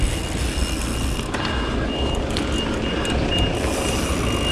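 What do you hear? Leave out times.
Mountain bike rolling on a paved road, with tyre rumble and wind noise on the helmet camera, and a faint high tone pulsing evenly throughout.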